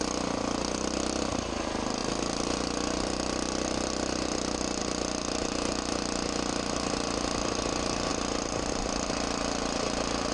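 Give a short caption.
Predator 6.5 hp 212cc single-cylinder four-stroke engine on a motorized bicycle running steadily under load while riding.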